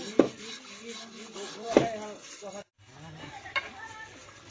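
Knife blades scraping the scalded skin of a slaughtered pig, with two sharp, louder strokes about half a second and two seconds in. Voices talk in the background.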